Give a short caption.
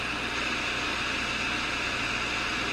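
Tool and cutter grinder's wheel-head motor running steadily, the grinding wheel spinning at speed without cutting, a steady hum and whir.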